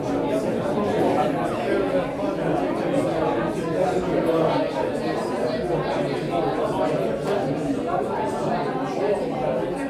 Amesbury, Salisbury, UK - 018 Public consultation